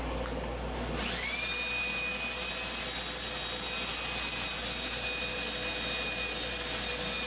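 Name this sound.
cordless drill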